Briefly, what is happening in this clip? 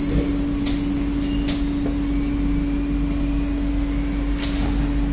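Inside a C151B MRT train as it slows to a stop at a station: a steady electric running hum.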